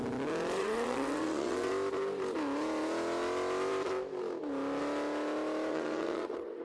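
Car engine revving: its pitch climbs over the first two seconds, then dips and steps down a few times before fading near the end.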